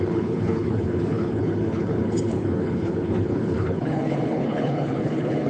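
A motor running steadily and loudly, its tone shifting slightly about three and a half seconds in.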